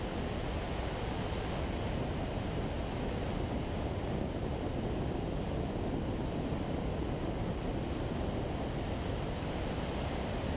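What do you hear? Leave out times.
Steady, loud rush of airflow over a wing-mounted camera's microphone as a Schweizer 2-33 glider flies, with no engine sound; the noise stays even throughout.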